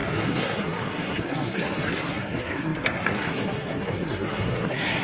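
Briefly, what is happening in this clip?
Calm sea water lapping and splashing softly right at the microphone, with small irregular splashes throughout.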